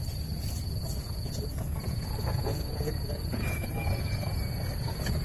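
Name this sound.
insect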